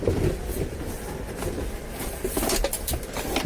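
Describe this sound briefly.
Scattered clicks and knocks of plastic trim being handled and worked loose from a car's centre console around the handbrake lever.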